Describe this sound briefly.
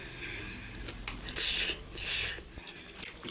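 Close-miked chewing and wet mouth sounds of someone eating by hand, with many small clicks and clinks of fingers and food against a metal plate and a glass bowl.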